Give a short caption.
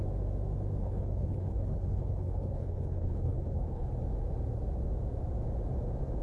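Cessna 172's engine and propeller running at idle through the landing flare and touchdown.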